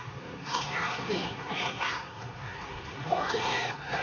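A classroom of young schoolchildren talking at once: many high children's voices overlapping in lively chatter.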